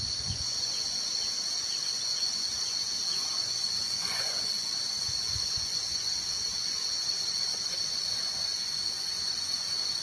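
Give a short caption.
A chorus of insects keeps up a steady high-pitched drone.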